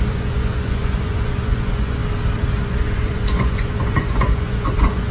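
A loud, steady hiss and low rumble with a faint steady hum under it, and a few faint short high notes in the second half.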